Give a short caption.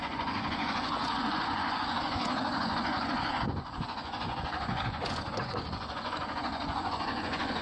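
Narrow-gauge Andrew Barclay steam locomotive running along the line: a steady mix of quick exhaust beats and wheel-on-rail noise.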